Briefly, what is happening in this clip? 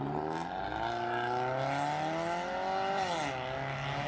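Car engines revving hard as cars pull away.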